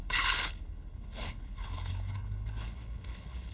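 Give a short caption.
Small hand trowel scraping and scooping gritty stone dust, packing it in beneath a steel screed rail: a run of irregular gritty scrapes.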